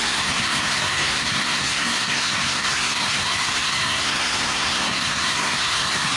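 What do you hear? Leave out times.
HO-scale Märklin V188 diesel model locomotive running with its long train of cars, making a steady rolling rush of wheels on model track with motor hum.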